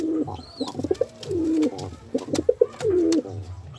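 Fantail pigeon cooing: three coo phrases about a second and a half apart, each a few short notes and then a longer drawn-out note, with several sharp clicks in between.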